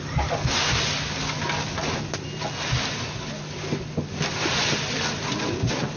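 Coca leaves being stirred and turned by hand in a large metal pot over a fire to toast them, a dry rustling that comes in repeated swishing waves, with one sharp click about two and a half seconds in.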